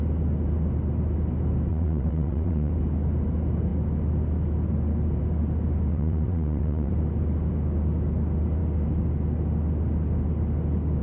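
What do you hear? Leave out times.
Airplane engine and airflow noise heard inside the passenger cabin in flight: a loud, unbroken rumble, heaviest in the low end, with a few faint steady tones above it.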